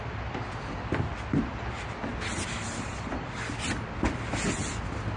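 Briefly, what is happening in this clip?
Scattered soft knocks and scuffs of a person shifting feet and weight on a wooden deck and rubber mat during a Turkish get-up with a 5-gallon water jug, over a steady outdoor background hiss.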